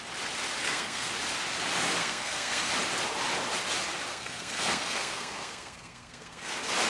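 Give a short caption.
Thin plastic wrapping rustling and crinkling as it is pulled off a mattress.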